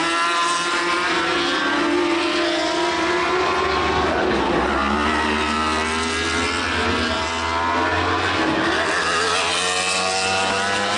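Superbike racing motorcycles at full throttle, several in turn, their engine notes climbing through the gears as they accelerate hard, then dropping in pitch as each one goes by.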